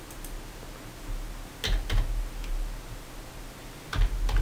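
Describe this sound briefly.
Computer keyboard typing in short bursts of keystrokes separated by pauses.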